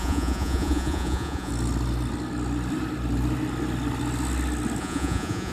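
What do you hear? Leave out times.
Heavy vehicle's diesel engine idling steadily, a low even hum.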